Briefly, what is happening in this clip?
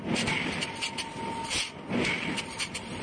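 Forge-shop noise: irregular heavy metal knocks and clanks over a steady machinery din.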